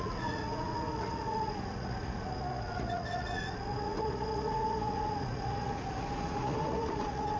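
Stuck Nissan Pathfinder R51's engine revving hard with its wheels spinning in sand, a high whine that wavers slowly up and down and cuts off suddenly at the end.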